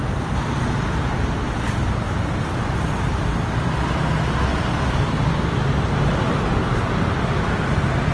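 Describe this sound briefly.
City road traffic circling a roundabout: a steady hum of passing cars.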